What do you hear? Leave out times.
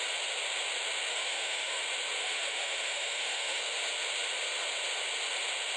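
Steady hiss of static from a Yaesu FT-817 transceiver's speaker, tuned to AM on 10 metres.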